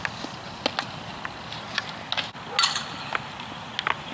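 About half a dozen sharp, separate knocks and pops over a faint steady background: the sounds of softball practice, balls smacking into leather gloves.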